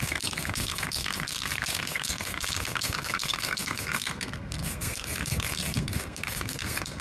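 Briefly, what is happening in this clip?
Aerosol spray paint can sprayed in many short, quick bursts, mixed with crinkling as a wad is pressed and dabbed into the wet paint.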